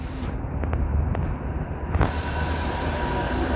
Soundscapes > Urban
A tram passing the recorder in a roundabout. The sound of the tram passing along with some distortion can be heard. Recorded on a Samsung Galaxy A54 5G. The recording was made during a windy and rainy afternoon in Tampere.